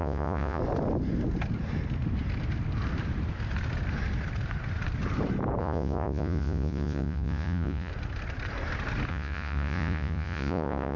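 Heavy wind rush on a helmet-mounted camera's microphone as an enduro mountain bike descends at speed, with the rumble and rattle of the bike running over a dirt trail.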